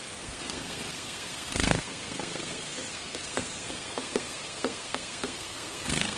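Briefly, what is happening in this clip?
Black-capped chickadee feeding from a hand.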